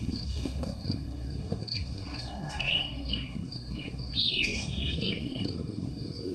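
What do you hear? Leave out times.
Birds chirping.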